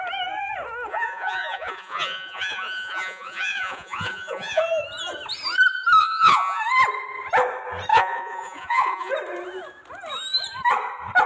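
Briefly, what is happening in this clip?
A litter of newborn Labrador puppies crying together.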